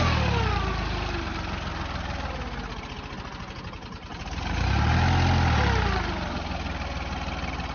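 Diesel engine of a New Holland 35 hp tractor running while it pulls a nine-tine cultivator through the soil. The engine note swells and falls back twice, once at the start and again about four and a half seconds in, with a steady running note between.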